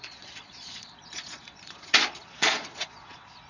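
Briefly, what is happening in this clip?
Light clatter.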